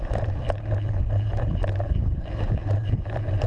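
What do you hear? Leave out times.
Continuous riding noise of a mountain bike descending a gravel and dirt trail, picked up by a camera mounted on the bike: steady low rumble from the tyres rolling over loose stones and dirt, with a constant clatter of small knocks.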